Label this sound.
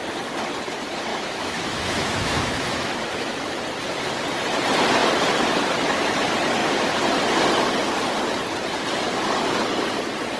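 rain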